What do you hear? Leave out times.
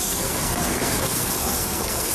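Mixed baby vegetables sizzling in hot olive oil in a sauté pan on a gas range, a steady frying hiss just after they have been added to oil heated toward its smoke point.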